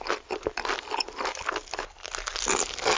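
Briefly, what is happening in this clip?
Close-up crunching and chewing of crispy-coated Jollibee Chickenjoy fried chicken: dense, irregular crackles of the breading breaking between the teeth.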